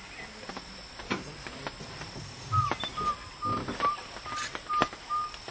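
An animal calling: a series of short, clear whistled notes at one steady pitch, about two to three a second, starting about two and a half seconds in. Scattered small clicks and knocks run under it.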